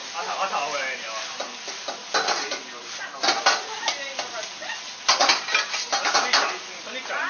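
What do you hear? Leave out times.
A metal ladle scraping and clanking in a wok as rice is stir-fried over high heat, with the food sizzling. Sharp ladle strikes come at irregular moments.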